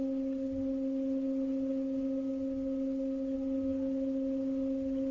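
A steady, unwavering low hum-like tone with a fainter overtone, holding one pitch throughout.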